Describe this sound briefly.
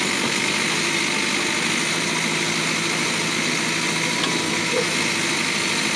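Diesel engine of a Mahindra EarthMaster SX90 backhoe loader running steadily at close range while its backhoe arm works, with a steady higher whine over the engine note.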